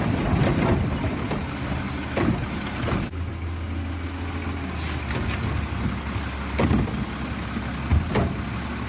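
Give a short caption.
Automated side-loader garbage truck: its diesel engine rumbles and grows louder as it approaches.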